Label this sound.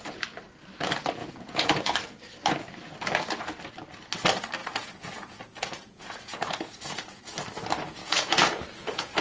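paper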